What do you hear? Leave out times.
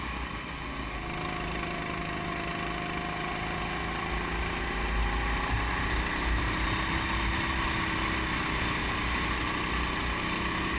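Racing kart engine heard onboard at speed.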